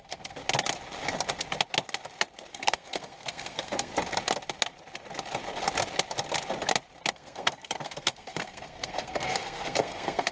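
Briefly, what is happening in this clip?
Heavy storm rain pelting down: a dense, uneven patter of countless small impacts with a surging, gusty loudness.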